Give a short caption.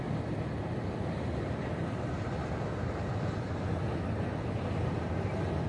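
Small narrow-gauge diesel locomotive of a sugar-cane railway running steadily as it hauls loaded cane wagons along the track.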